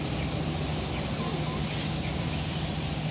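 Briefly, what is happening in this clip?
Outdoor ambience of scattered short bird chirps over a low steady hum.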